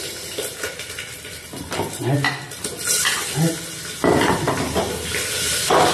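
Food sizzling in a metal cooking pot while a spoon stirs and scrapes against it, with two sharper utensil clanks, about four seconds in and near the end.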